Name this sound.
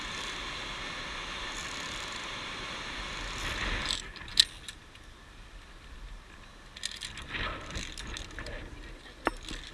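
stream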